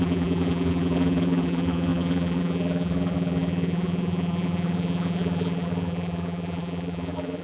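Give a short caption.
Troy-Bilt TB30R riding mower's engine running steadily.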